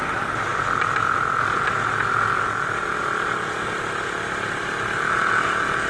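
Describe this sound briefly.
Mash Cafe Racer 250 motorcycle engine running at road speed, heard from a handlebar-mounted camera.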